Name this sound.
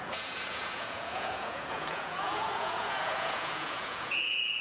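whistle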